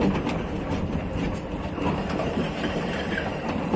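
Rebar threading machine running, its rotating chaser die head cutting a thread onto the end of a ribbed steel TMT bar: a steady motor hum under the grinding of the cut, with a higher grinding note setting in about halfway through.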